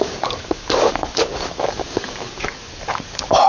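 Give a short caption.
A person chewing soft scrambled egg close to the microphone, with many small wet mouth clicks and a few louder breaths.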